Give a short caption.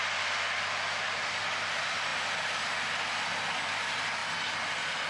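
John Deere tractor working under load pulling a field cultivator: a steady low engine hum under a broad, even rush of noise.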